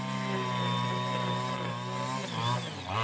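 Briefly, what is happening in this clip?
Petrol brush cutter running at high speed while cutting grass.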